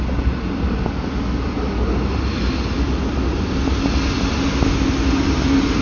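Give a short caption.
Regional train moving through the station: a steady low rumble.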